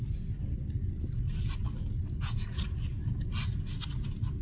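Tarot cards sliding and rubbing against one another as a deck is fanned through by hand: several soft papery swishes over a low steady background hum.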